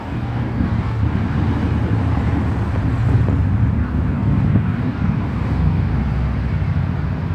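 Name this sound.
traffic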